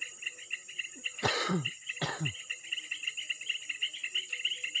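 Evening insect chorus: a rapid, steady pulsing chirp over a continuous high-pitched whine. About one and a half seconds in, two short louder sounds with falling pitch cut through it.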